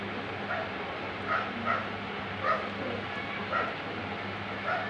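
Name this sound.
pet animal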